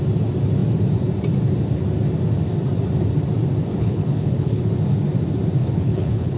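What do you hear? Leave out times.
Steady low rumble inside a jet airliner's cabin as it taxis.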